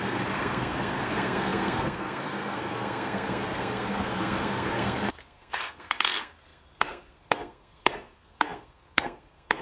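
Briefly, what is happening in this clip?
A coal forge fire blows hard with its air blower running.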